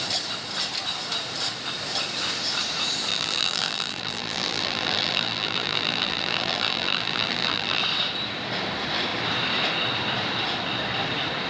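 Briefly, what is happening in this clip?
Tin cans clattering and rattling against each other as they ride along the chain conveyors of a running canning line, with a continuous machine din and a steady high whine.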